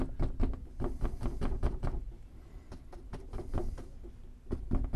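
Brush dabbing paint onto a stretched canvas to stipple highlights into tree foliage: a quick, irregular run of soft taps, several a second.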